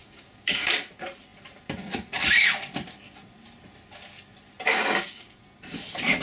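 Handling noise from a 3D-printed plastic airsoft replica being fitted together: several short scrapes and clicks of plastic parts, with a sharp click near the end.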